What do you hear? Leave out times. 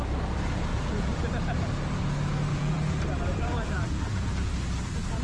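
Steady engine and road noise heard from inside a moving vehicle, with faint voices in the background.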